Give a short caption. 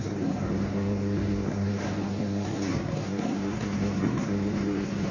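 Aquarium air pump (aerator) humming steadily, a low electric buzz, as it pushes air through an airline tube into a jar of liquid.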